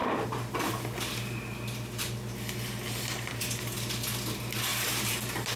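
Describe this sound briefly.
Fox squirrel clambering and feeding on a hanging wire-cage seed-cake feeder: irregular clicks, scratches and rattles of claws and wire, with gnawing at the seed cake.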